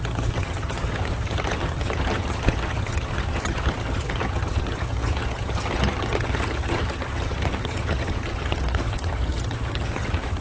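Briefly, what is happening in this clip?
Steady rain falling on wet paving, with many sharp close raindrop taps and a low rumble underneath.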